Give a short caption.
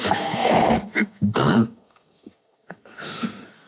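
Men stifling laughter.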